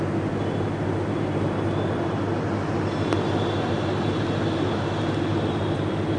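Steady low hum and hiss of background noise, with one faint click about three seconds in.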